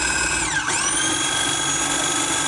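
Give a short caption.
Electric food processor motor blending a thick bread-and-milk mixture, with a high whine.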